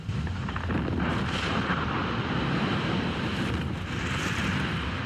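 Open-pit mine blast: a continuous low rumble of breaking rock and debris with a rushing hiss as the dust cloud rolls over, with no single sharp bang, easing off near the end.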